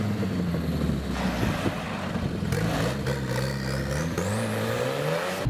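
Turbocharged old tractor engine roaring, its revs rising and falling again and again as it is driven hard; a thin high whistle climbs steeply in pitch about three and a half seconds in. Near the end the sound switches abruptly to a deeper, steadier rumble.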